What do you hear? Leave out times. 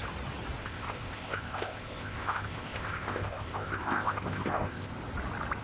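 Small waves lapping and washing over shallow water on a sandy tidal flat, with wind rumbling on the microphone.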